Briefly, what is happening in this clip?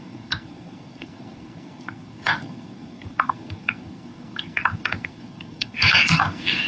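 Computer keyboard typing: faint, scattered key clicks with pauses between them.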